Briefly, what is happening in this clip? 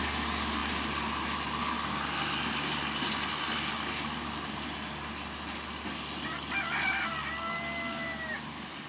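A Bangladesh Railway Intercity passenger train's coaches rolling over broad-gauge track, wheel and rail noise with scattered clicks from rail joints, slowly fading as the train pulls away.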